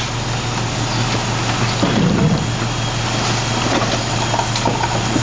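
Rear-loader garbage truck's engine running steadily with a low hum, with a few light knocks.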